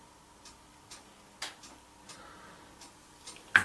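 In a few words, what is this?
ticking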